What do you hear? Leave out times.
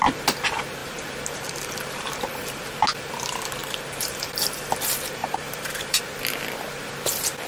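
Cleaning liquid poured from a plastic bottle into a measuring cup and tipped into a tub of water, with many scattered sharp drips and small pops.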